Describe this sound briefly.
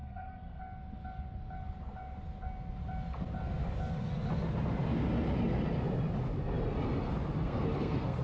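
JR Freight container wagons rolling past at a level crossing.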